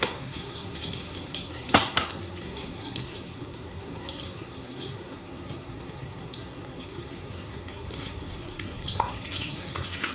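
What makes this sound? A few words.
watering can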